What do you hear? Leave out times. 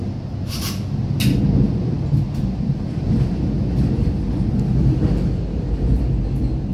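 Electric suburban train at a station platform: a steady electrical hum.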